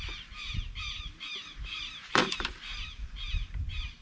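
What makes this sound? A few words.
bird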